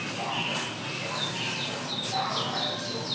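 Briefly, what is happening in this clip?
Many short, high-pitched chirping calls, each falling in pitch, overlapping and repeating throughout over a steady background hum.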